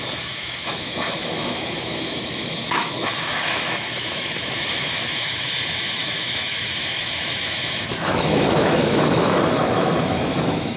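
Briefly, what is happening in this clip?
Cutting torch hissing steadily as it heats and cuts a seized bushing out of a steel control arm.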